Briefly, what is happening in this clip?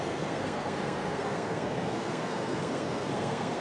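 Steady rush of water and wind: an even noise that runs on without breaks or single events.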